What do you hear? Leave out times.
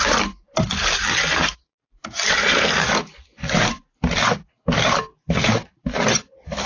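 Steel spatulas scraping across a thin frozen layer of ice cream on a stainless-steel cold plate, about twenty separate strokes.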